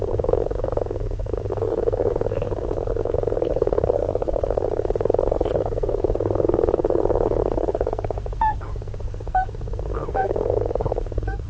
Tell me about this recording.
common frogs and common toads in a garden pond ... xlr sass on tripod to zoom h5 ... bird call ... distant tawny owl 01:17:00 plus ... unattended time edited extended recording ...